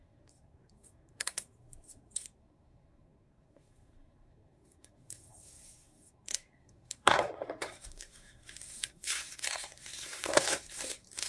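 Plastic shrink-wrap being torn open and crinkled off a CD album. A few light clicks come first; about seven seconds in, a dense, loud crackling of plastic starts and goes on in bursts.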